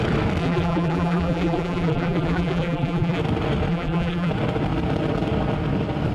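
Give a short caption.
Falcon 9 first stage's nine Merlin engines burning during ascent: a loud, steady rumbling rush of noise.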